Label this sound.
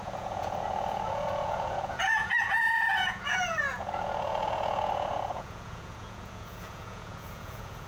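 rooster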